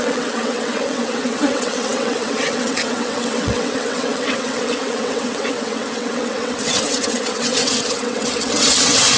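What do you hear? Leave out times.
Swarm of honeybees buzzing around their exposed comb, a steady hum.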